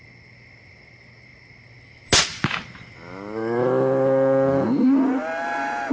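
A single rifle shot cracks about two seconds in, followed a third of a second later by a second, quieter crack. A bull then bellows in one long call that rises in pitch and holds, followed by a shorter second call near the end. Before the shot a faint steady high whine is heard.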